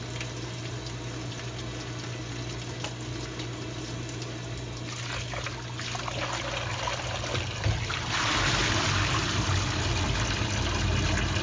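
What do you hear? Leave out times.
Kitchen tap running into a stainless steel sink while a pork ham is rinsed in a plastic tub of water, with a steady low hum underneath.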